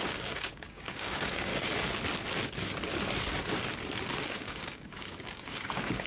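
Thin plastic carrier bag crinkling on and off as hands rummage inside it.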